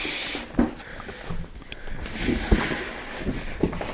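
A large cardboard box being handled: a brief hissing slide of cardboard at the start, then scattered light knocks and rubs as the box is gripped and tilted.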